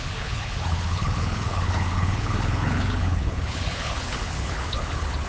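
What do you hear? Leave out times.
Busy market street ambience.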